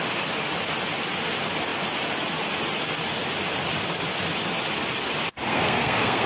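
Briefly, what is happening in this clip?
Heavy rain pouring down steadily on grass and ground.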